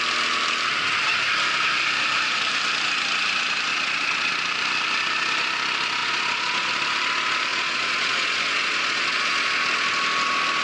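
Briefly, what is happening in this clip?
Racing kart engine running hard through laps, heard from the kart.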